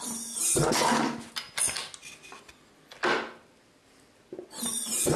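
Vintage Husqvarna 500 motorcycle engine being kicked over twice, each stroke a noisy mechanical surge lasting about a second and a half, with a single sharp knock between them. The kicks test a newly fitted pitbike ignition that sparks at very low cranking speed.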